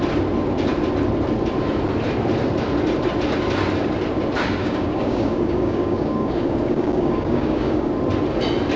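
Steady rumbling noise inside a container ship's bridge in a storm, with a few faint knocks: the ship's engine and hull vibration mixed with wind and heavy sea.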